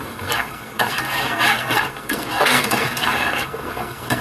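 Metal wire whisk beating lemon cream in a nonstick saucepan, its wires scraping and clicking against the pan in quick, irregular strokes, with one louder clink a little past halfway.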